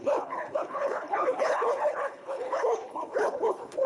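Several dogs barking and yelping, with short calls coming several a second and overlapping.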